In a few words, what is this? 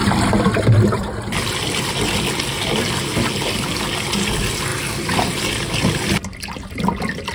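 sink tap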